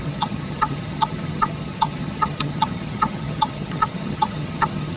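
Car's turn-signal indicator ticking faintly and evenly, about two and a half ticks a second, the right-turn indicator on while waiting to turn right. A low steady hum lies underneath.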